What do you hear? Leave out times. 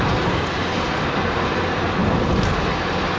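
Steady road noise heard from inside a car cruising on a highway: tyre and engine drone.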